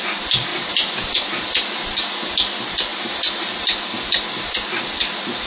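Steady, light, regular ticking, about two to three ticks a second, over a faint steady hiss.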